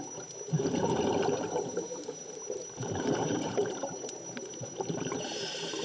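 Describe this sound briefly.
Scuba diving underwater.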